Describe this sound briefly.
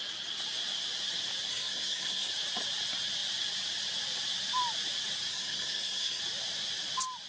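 Steady chorus of insects, a high, even drone.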